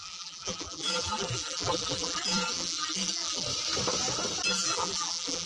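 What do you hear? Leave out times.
Onion-tomato spice masala sizzling in a frying pan while a flat metal spatula stirs and scrapes it against the pan, with frequent scraping clicks.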